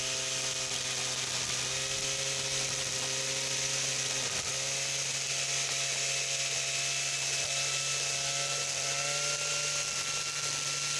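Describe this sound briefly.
Corded electric string trimmer running with zip ties fitted in place of trimmer line: a steady motor whine, wavering a little in pitch, over the hiss of the ties whipping through long grass.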